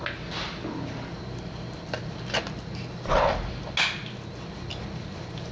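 Kitchen knife trimming fat from raw pork spare ribs on a paper-covered cutting board: a few soft knocks of the blade, a duller bump just over three seconds in, and one sharp click about four seconds in.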